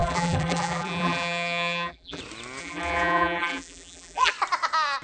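Livestock calling: long, drawn-out calls whose pitch rises and falls. The first is cut off abruptly about two seconds in, and quicker wavering calls follow near the end.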